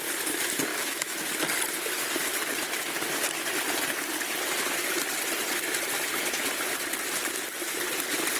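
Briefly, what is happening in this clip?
Steady rush of water flowing at a beaver dam.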